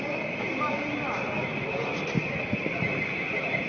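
Night street during rioting: a steady high-pitched ringing runs unbroken under distant shouting voices and a few faint knocks.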